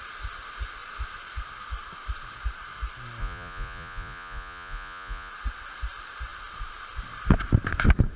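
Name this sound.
water splash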